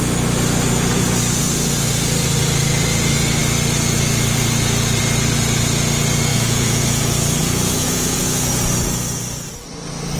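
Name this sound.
sawmill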